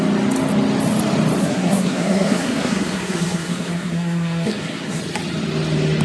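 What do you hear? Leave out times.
A vehicle engine running steadily in the background.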